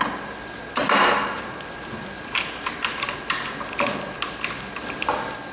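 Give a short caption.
Irregular clicks, taps and knocks of a screwdriver driving screws into the cutter bracket and hands fitting the cutter module on a thermal-transfer label printer.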